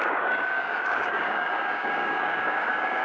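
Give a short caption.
Razor MX500 electric mini dirt bike's motor and chain drive whining.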